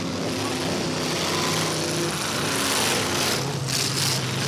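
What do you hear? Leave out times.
Several demolition derby cars' engines running and revving together, their pitches sliding up and down over one another.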